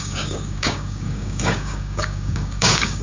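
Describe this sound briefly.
Knife and fork cutting roast leg of lamb on a plastic cutting board: faint scraping and crunching through the crisp roasted meat, with a few sharper clicks of the blade against the board.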